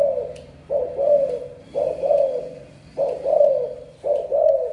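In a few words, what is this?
spotted dove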